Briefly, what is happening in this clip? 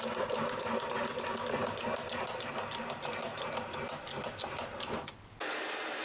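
Cast-iron XY cross-slide table being cranked by hand: its steel leadscrew and slides rattle, click and scrape, with faint metallic ringing.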